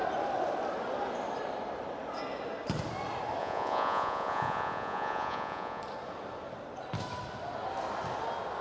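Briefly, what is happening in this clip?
Volleyball arena crowd noise with voices and shouts during a long rally.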